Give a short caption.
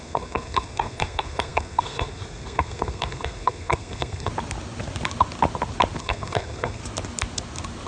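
Nail polish bottles handled close to the microphone: scattered sharp clicks and taps of glass bottles and plastic caps.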